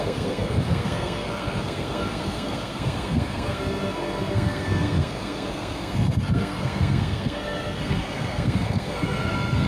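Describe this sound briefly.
Vibratory stress relief exciter, an electric motor with an eccentric weight clamped to a large steel ring, running steadily and shaking the workpiece with a constant mechanical rumble.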